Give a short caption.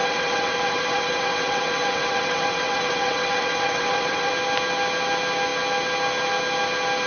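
Eurocopter EC135 helicopter in flight, heard through the cockpit intercom: a steady whine of several fixed high tones from the turbines and drivetrain over a light hiss, with a few faint clicks.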